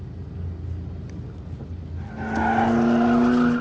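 A low steady car rumble, then a little past halfway a racing car engine comes in loud at a steady high pitch with tyres squealing, cutting off suddenly just before the end.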